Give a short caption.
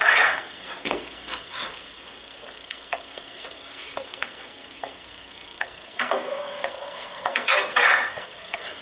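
Hand work on a stopped antique engine's flywheel and shaft: irregular metal-on-metal clinks, a few ringing briefly, mixed with rubbing and scraping.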